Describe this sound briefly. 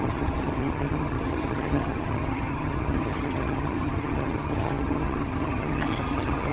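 Steady rush of riding noise and wind from a Haibike SDURO FullNine 4.0 electric mountain bike on the move, with a constant low hum under it.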